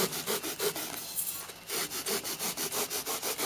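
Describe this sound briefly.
A bare hacksaw blade, held in the hand, sawing back and forth along the edge of a block of expanded polystyrene bead foam, scoring a groove to slice off a sheet.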